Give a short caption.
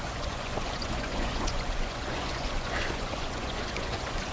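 Shallow wadi water trickling steadily over gravel.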